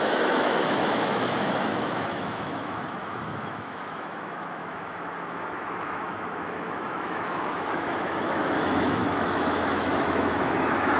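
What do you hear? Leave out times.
Airbus A330 jet airliner on final approach with gear down.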